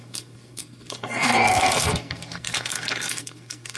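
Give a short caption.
Thin plastic card sleeves rustling and crinkling as Pokémon cards are slid into them.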